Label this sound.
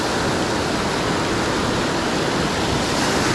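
ocean waves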